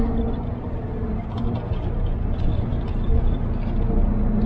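City bus driving, heard from inside the passenger cabin: a steady low engine and road rumble with a hum that drifts up and down in pitch.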